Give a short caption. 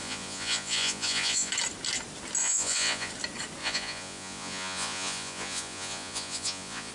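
Metal hurricane oil lantern being handled.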